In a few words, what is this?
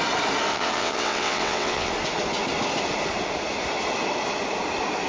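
freight train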